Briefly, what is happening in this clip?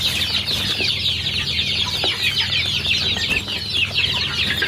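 A flock of young chickens peeping nonstop as they feed, many short high-pitched falling chirps overlapping into a dense chorus.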